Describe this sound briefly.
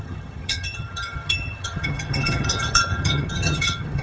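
Wind chimes ringing irregularly at a few fixed pitches as gusts stir them, with storm wind buffeting the microphone in surges.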